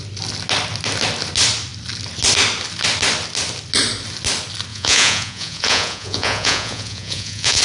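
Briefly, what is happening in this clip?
Plastic bubble wrap being squeezed and twisted by hand, crinkling, with many sharp, irregular pops as the bubbles burst.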